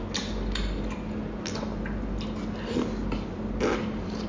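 Close-miked chewing and wet mouth clicks of someone eating grilled squid, irregular sharp smacks over a steady low hum, with a louder burst of noise near the end.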